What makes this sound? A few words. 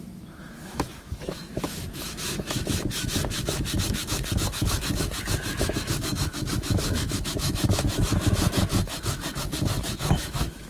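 rag rubbing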